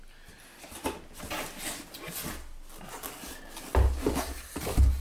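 Cardboard boxes and paper being handled: rustling and sliding, then two heavy thumps about three and a half and four and a half seconds in as a box is lifted out of its shipping carton and set down on a countertop.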